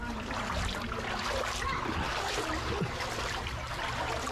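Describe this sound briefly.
Water trickling and splashing.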